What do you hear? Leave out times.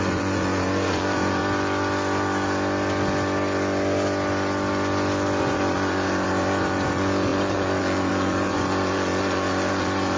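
Petrol-engine power sprayer pump running steadily at constant speed, with the hiss of mist from the spray wand.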